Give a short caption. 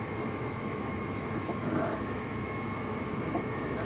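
Passenger train running at speed, heard from inside the carriage: a steady rumble of wheels on track with a thin steady whine above it.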